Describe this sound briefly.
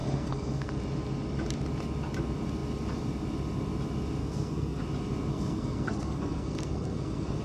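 Steady rumble of a moving vehicle heard from inside, with scattered sharp clicks and a faint steady whine.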